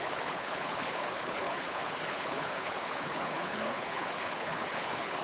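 Heavy rain falling steadily onto a street in a downpour, an even, unbroken wash of water noise.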